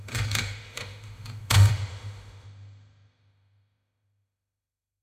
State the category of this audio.
Sound effects > Other